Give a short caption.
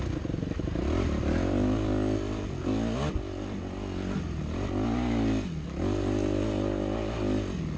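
Yamaha 250F four-stroke single-cylinder dirt bike engine under hard riding, revs repeatedly rising and falling as the throttle is worked and gears change.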